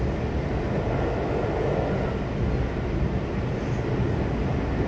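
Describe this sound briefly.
Train running at speed through a tunnel, heard from inside the passenger carriage: a steady, unbroken noise of wheels on rail and air, strongest in the low range.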